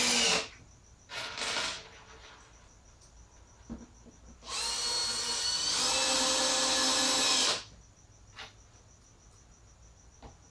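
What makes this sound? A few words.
cordless drill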